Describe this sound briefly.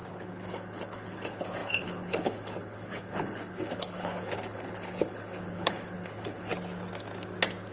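Plastic wiring connector on a Toyota Tundra headlight bulb being shaken up and down and side to side to work it loose, giving irregular sharp clicks and rattles. A steady low hum runs underneath.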